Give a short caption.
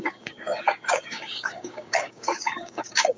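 Close-miked chewing of a mouthful of veggie patty wrap.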